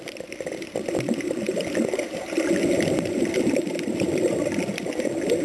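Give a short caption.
Muffled underwater water noise, a continuous sloshing gurgle over the camera as it moves through the sea.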